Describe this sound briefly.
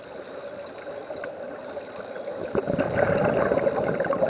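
Scuba regulator breathing heard underwater.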